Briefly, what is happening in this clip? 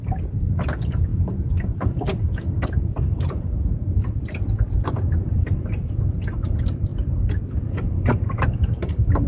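Water slapping and lapping irregularly against a small sailboat's hull, over a steady low rumble of wind on the microphone.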